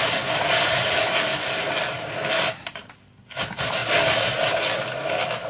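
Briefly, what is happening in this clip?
Electric kitchen machine's motor running hard in several long bursts with short pauses, processing potatoes for potato akara.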